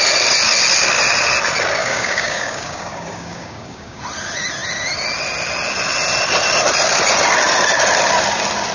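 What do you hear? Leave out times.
Electric XK Force four-wheel-drive RC stadium truck running flat out on a 2S battery: a high motor and gear whine that rises and falls in pitch as it accelerates and passes.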